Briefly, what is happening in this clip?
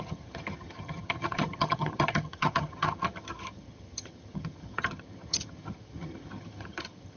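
Small irregular clicks and taps of a screwdriver and fingers on the plastic underside of a Getac S410 G2 rugged laptop as missed screws are taken out.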